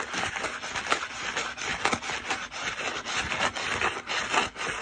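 A fingernail scraping along the slots of a small metal worm gear on a model locomotive, working out old dried grease: a continuous run of faint, irregular scratchy clicks.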